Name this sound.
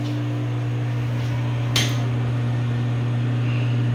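exhaust fan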